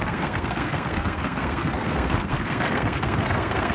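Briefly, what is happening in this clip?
Steady rush of wind over the microphone of a moving Honda CBR motorcycle, a dense roar of air and road noise with no clear engine note. Short high double chirps sound faintly a few times.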